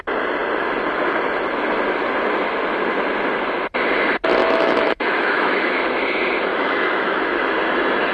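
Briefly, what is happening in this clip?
A portable receiver's loudspeaker hisses with medium-wave AM static between stations while it is tuned up the band.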